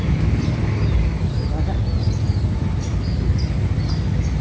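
Small birds chirping in short high notes, one every half second or so, over a steady low rumble and a faint steady high hiss.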